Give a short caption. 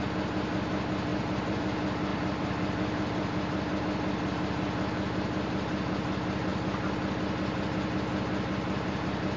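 Tractor diesel engine idling steadily.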